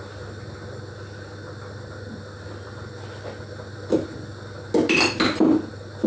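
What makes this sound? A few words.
dishes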